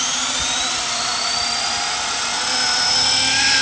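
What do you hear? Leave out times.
Align T-Rex 500X electric RC helicopter spooling up.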